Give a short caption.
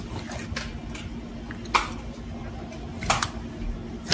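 Clear slime worked by fingers, giving scattered sharp clicks and pops as it is pressed and pulled.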